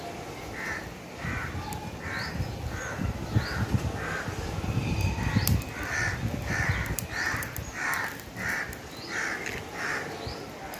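A crow cawing over and over, about fifteen calls in a steady run of roughly one every half second or so, stopping near the end, with an occasional crackle from the burning pile of dry leaves.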